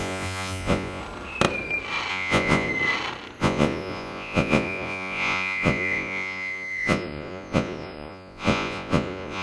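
Fireworks going off: irregular sharp bangs about once or twice a second, with a few long whistles that fall slowly in pitch.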